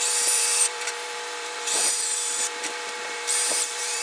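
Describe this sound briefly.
Ridgid cordless drill driving screws into OSB board.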